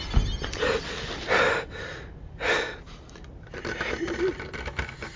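A person breathing hard in gasps: about three loud breaths roughly a second apart, with a low thump under half a second in.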